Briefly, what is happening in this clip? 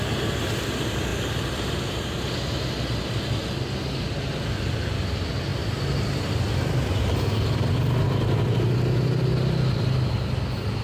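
Road traffic going by in a steady rumble.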